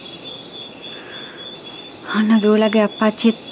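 Crickets chirring steadily in the background, a thin high-pitched pulsing trill that runs unbroken under the scene.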